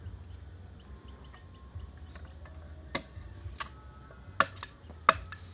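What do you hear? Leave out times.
A long knife chopping green plant stalks against a flat stone slab.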